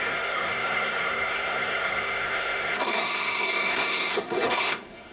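Old desktop inkjet printer running, its motors whining at steady pitches that change in steps. It grows louder about three seconds in, with a few sharp clicks, and stops about five seconds in.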